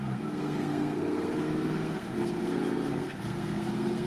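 GAZ-66 truck's V8 petrol engine working hard as the truck pushes through deep mud, its revs dropping and picking up again several times.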